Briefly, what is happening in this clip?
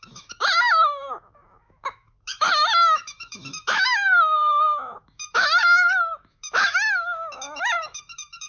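Long-haired Chihuahua howling along with a squeaky toy: many short, high howls, each sliding down in pitch, among quick runs of squeaks from a plush squeaky toy being squeezed.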